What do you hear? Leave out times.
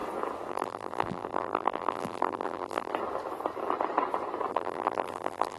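A litter of young puppies lapping and chewing raw food from a steel bowl: many quick, irregular wet clicks and smacks over a steady low rustle.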